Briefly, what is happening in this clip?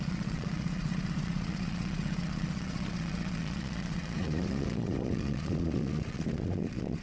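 Ford F150's 3.5-litre twin-turbo EcoBoost V6 idling steadily through a Magnaflow sport exhaust.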